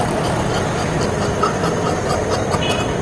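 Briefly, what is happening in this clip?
Tailor's scissors cutting through blouse fabric on a table: faint, irregular snips and clicks.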